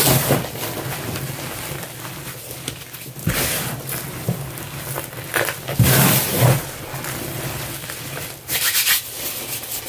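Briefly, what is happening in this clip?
Hands scooping, squeezing and dropping crumbled powder from a lemon Comet, baking soda and chalk cleaning slab.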